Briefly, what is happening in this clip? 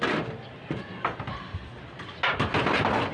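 Sharp clacks and clatter of thin metal channel being handled and worked by hand.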